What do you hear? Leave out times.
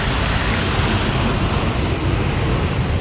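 Traffic on a rain-soaked street.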